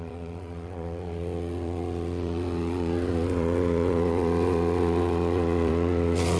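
Ravenger wood chipper's 18-horsepower engine running steadily, growing louder over several seconds. Near the end a loud, harsh crackling cuts in as leafy grapefruit branches are fed into the chipper.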